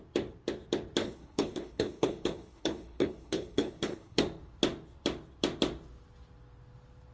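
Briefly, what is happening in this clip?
Chalk writing on a green chalkboard.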